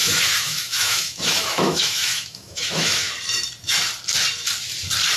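Silicone spatula stirring cornflakes coated in melted chocolate and butter in a metal saucepan: a run of short scraping strokes, about two a second.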